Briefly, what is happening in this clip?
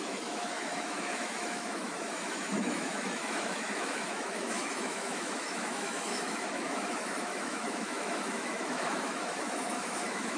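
Veneer glue spreader and surrounding plywood-plant machinery running.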